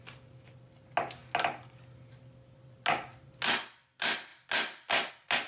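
A hammer striking the metal edge of an office chair's tilt mechanism where the gas lift cylinder is seated: two lighter knocks, then six hard ringing strikes about two a second. The blows are meant to drive out a gas cylinder that is stuck tight in the mechanism.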